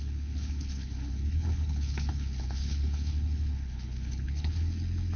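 Lifted Jeep Wrangler rock-crawling at low speed, its engine running steadily at low revs and getting louder about one and a half seconds in. Scattered short knocks and clicks come through over it.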